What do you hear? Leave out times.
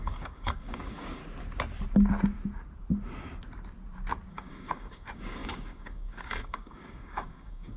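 Handling noises of a plastic motorbike seat being fitted: scattered clicks, taps and rubs of plastic and small mounting hardware under working hands.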